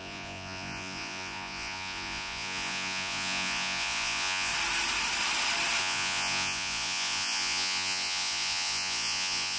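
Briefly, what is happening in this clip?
A 24-hole commercial ice cream cone baking machine hissing loudly and steadily.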